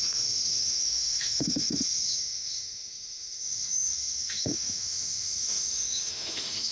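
Insects chirring in a steady, high-pitched drone, with a few short soft knocks, the loudest cluster about one and a half seconds in.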